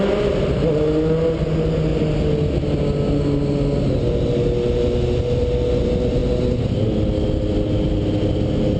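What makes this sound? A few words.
motorcycle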